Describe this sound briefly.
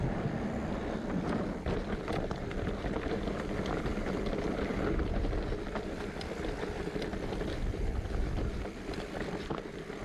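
Electric mountain bike riding down a dirt trail, heard through a GoPro's microphone: wind rushing over the microphone, tyre noise, and many short rattling knocks from the bike over bumps.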